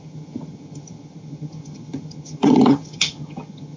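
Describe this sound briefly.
Squishy and silicone pop-it toys being set down and handled on a tabletop.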